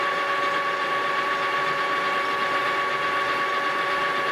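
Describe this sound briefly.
Metal lathe running at steady speed with a steady high whine, its boring bar cutting inside a spinning aluminium wheel hub.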